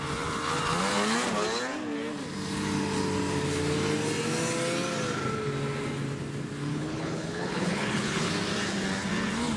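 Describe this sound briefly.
A line of snowmobiles passing one after another, their engines revving up and falling away as each goes by, with several engines heard at once.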